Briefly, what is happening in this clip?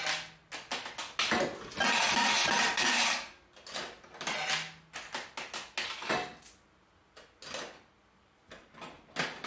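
Lars Berg Spar 7 coin-flick gambling machine being played: coins clicking and clinking through the mechanism.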